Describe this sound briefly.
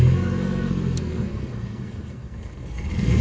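A 1994 Chevrolet S10 Blazer's 4.3-litre V6 (CPI) with true dual exhaust and cherry bomb mufflers, running after sitting a couple of days and being revved. It gives two short blips early on.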